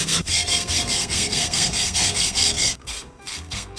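Rust being scrubbed by hand off the steel rear axle housing of a Datsun 620 pickup, in fast back-and-forth strokes of about eight a second. The strokes stop about three seconds in and go on slower and fainter.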